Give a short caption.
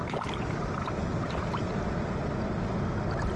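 Shallow water sloshing and lapping steadily around a wading angler, with scattered sharp clicks and small splashes while a fish is unhooked with pliers in the water.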